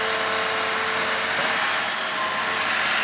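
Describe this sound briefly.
John Deere 350G tracked excavator running, a steady engine noise with a faint hydraulic whine as it works.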